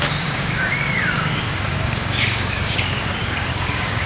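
Outdoor ambience: a steady low hum with a few faint, high chirping calls, one rising and falling about a second in, and a couple of faint ticks.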